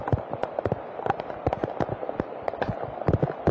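Heavy tropical rain, large drops striking the camera and its microphone in a dense, irregular patter of loud clicks and taps.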